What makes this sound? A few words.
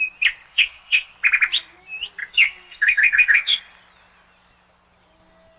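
bird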